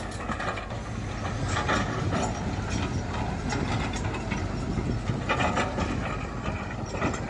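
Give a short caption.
Tata Hitachi Zaxis 120 excavator running steadily while its bucket digs into stony murrum, with irregular clattering knocks of rock and metal.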